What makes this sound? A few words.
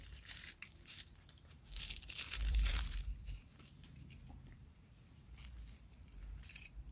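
packaging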